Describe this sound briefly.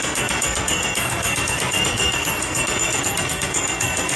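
Small electric motor of an HO-scale operating freight-station accessory running, with a fast even ticking and a steady high whine.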